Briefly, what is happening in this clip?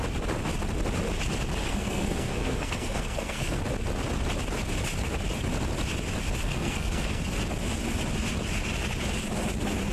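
Steady wind rush on the microphone over the running noise of a broad-gauge passenger train moving at speed, heard from an open carriage door.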